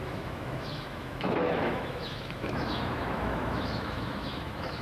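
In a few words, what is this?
bang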